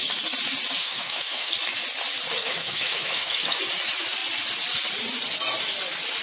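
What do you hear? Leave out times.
Rohu fish steaks shallow-frying in hot mustard oil in a kadai: a steady, loud sizzle.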